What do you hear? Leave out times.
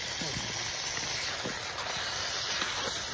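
Bacon and vegetables sizzling and steaming in a cast-iron Dutch oven set on a campfire: a steady, loud hiss.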